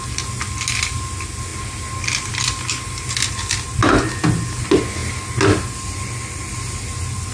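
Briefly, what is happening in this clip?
Plastic airsoft guns being handled: a string of sharp clacks and knocks, about nine of them, as a pistol is picked up, turned and set down against the rifle and the wooden table.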